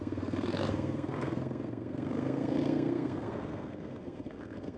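An engine idling, with the revs and loudness rising a little about two seconds in and easing back after three seconds.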